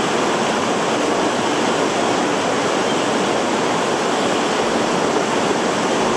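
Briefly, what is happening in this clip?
Steady rushing of a fast-flowing river over stones.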